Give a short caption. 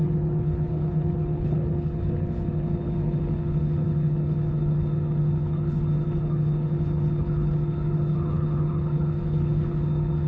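Steady hum with a constant low drone inside the cabin of an Airbus A319 parked at the gate, the sound of the aircraft's air-conditioning and onboard systems running.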